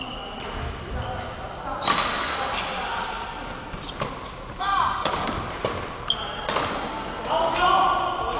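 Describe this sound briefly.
Badminton rally.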